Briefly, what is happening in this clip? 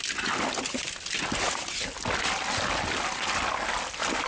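A hand mixing raw boneless mutton pieces in a large metal pot, the meat coated in crystal salt and ground turmeric paste: wet squelching of meat being turned and squeezed, in quick irregular strokes.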